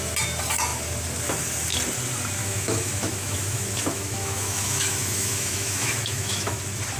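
A slotted metal spatula stirring and tossing a stir-fry of chicken, egg and vegetables in a large metal wok, scraping and knocking against the pan about ten times, over a steady frying sizzle.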